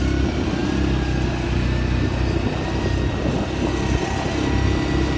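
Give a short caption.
Quad (ATV) engine running steadily while under way, with a faint high whine that rises slowly.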